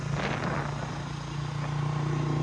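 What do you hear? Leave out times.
Motorcycle engine running steadily at cruising speed while riding, with road and wind noise.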